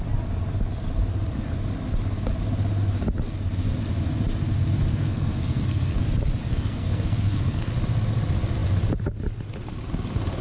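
Motorcycle engine, the Triumph Tiger 800's three-cylinder, running steadily under way with wind on the microphone. The sound dips briefly about nine seconds in.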